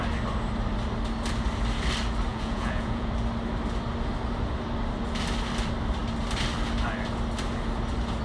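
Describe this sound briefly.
Interior noise of a New World First Bus ADL Enviro500 MMC double-decker cruising at steady speed. Its Cummins L9 Euro 6 diesel and ZF Ecolife automatic drivetrain keep up a constant drone with a steady hum, over road rumble, with scattered short rattles and clicks from the body.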